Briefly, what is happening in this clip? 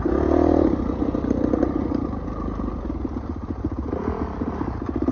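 Kawasaki dirt bike engine running on a trail ride, its note swelling and easing as the throttle opens and closes, with a few sharp knocks from the bike over rough ground.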